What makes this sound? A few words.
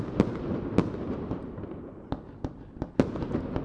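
fireworks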